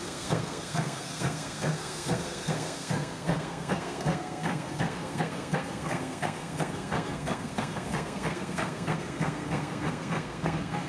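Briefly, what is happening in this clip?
GWR 5700 Class pannier tank steam locomotive pulling away from a stand with its train. A steady hiss of steam comes first.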